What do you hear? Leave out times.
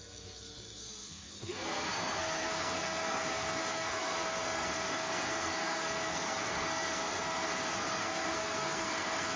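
Parkside PTSG 140 C2 bench disc sander running while a small piece is sanded against the disc.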